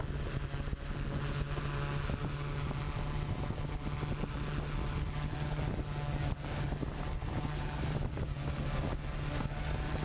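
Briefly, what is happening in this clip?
Quadcopter's four RcTimer 2830 brushless motors with 11-inch APC props spinning up suddenly and running steadily, a hum over a rush of prop wash on the onboard microphone.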